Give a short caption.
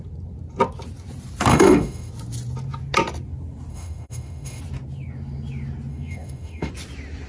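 Socket ratchet clicking in short, irregular bursts as the upper engine mount nuts and bolts are worked loose.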